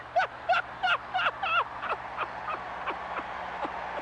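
A man laughing heartily into a handheld microphone: a run of 'ha' bursts, about three a second, each dropping in pitch and growing fainter as the laugh winds down, over a steady background hiss.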